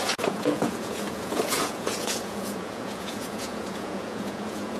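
Kraft paper packing crackling and a few light knocks as wrapped kit parts are handled, the loudest knock under a second in, then a faint steady hum.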